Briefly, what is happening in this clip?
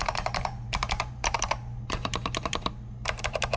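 Typing on an Alps64 custom keyboard with modded Alps White switches and AEKII (Apple Extended Keyboard II) keycaps.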